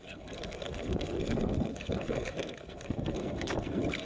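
Hurried footsteps running through snow, a quick uneven crunching, with wind rumbling on the microphone. It grows louder over the first second as the run gets going.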